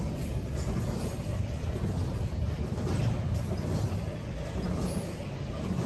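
Double-stack intermodal well cars of a Norfolk Southern freight train passing at speed: a steady, loud rumble of steel wheels on the rails.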